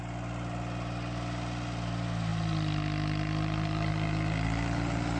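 VST Mitsubishi Shakti tractor's 24 hp three-cylinder diesel engine running steadily in third-low gear, growing louder over the first three seconds, its note shifting slightly a couple of times.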